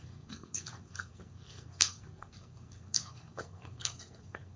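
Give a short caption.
A person chewing mouthfuls of rice and fish curry eaten by hand.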